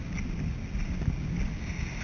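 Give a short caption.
Steady low rumble of wind on the microphone of a handheld camera being carried along, with a few faint clicks scattered through it.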